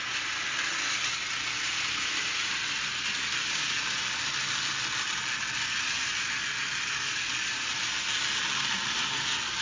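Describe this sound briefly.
HO-scale Thomas model locomotive running around the track with its train of freight cars: a steady whirring rattle of the small motor and the wheels on the rails.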